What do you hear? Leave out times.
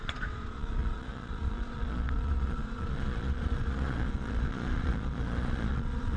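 A motorboat under way: wind and water rush past the hull.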